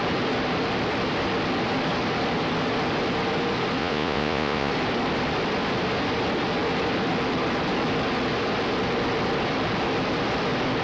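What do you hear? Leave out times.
Tunnel car wash running: spinning foam brushes and water spray beating on the equipment and a passing car.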